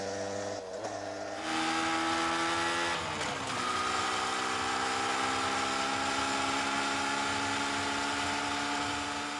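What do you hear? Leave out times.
Small trail motorcycle engine accelerating through the gears, its pitch climbing and dropping back at each of several shifts.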